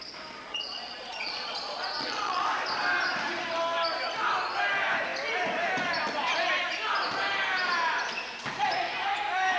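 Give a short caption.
Live basketball game on a hardwood gym floor: a ball bouncing, many short squeaks from sneakers, and shouts from players and spectators, all echoing in a large gym.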